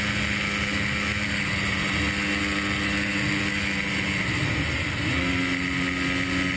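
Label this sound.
dirt bike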